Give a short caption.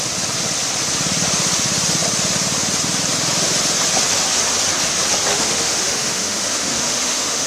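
Traffic on rain-flooded roads: a steady wash of water and vehicle noise.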